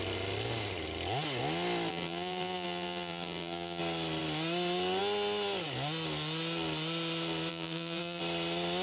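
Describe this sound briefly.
Stihl chainsaw cutting through a large log round.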